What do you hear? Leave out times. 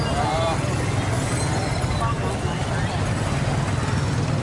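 Outdoor street noise on a phone microphone: a steady low rumble.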